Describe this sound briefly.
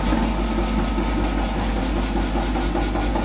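Hydraulic excavator's diesel engine running steadily as it digs and loads broken rock, with a few sharp clanks of rock against steel.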